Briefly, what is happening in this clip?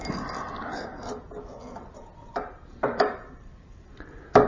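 Hammer striking a steel punch to drive an inner bearing out of a Harley 5-speed transmission drive gear held in a vise. Sharp metallic blows with a short ring.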